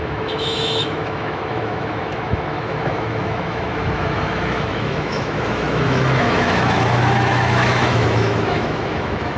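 Steady background traffic noise, then a motor vehicle passing: its engine hum and road noise rise about six seconds in, peak, and fade before the end.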